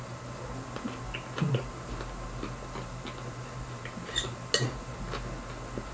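Close-mouthed chewing of a forkful of shredded cabbage-and-carrot salad, with small irregular ticks and smacks. A fork knocks and clinks against the plate a couple of times, loudest about one and a half seconds in and about four and a half seconds in, over a steady low hum.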